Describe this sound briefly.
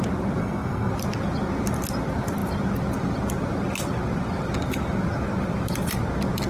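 Light clicks and taps of metal tweezers and fingertips on a clear sheet while leaves are pressed onto sticky tape.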